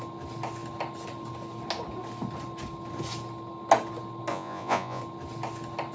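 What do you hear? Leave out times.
Plastic snap clips of a Samsung UN40EH5000 TV's outer frame being pried loose with a flat tool: an irregular string of small sharp clicks, with a few louder snaps. A faint steady hum lies underneath.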